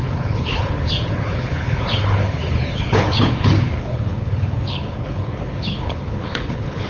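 Small birds chirping: short high chirps about once a second over a steady low hum, with a brief louder rustle about three seconds in and a sharp click near the end.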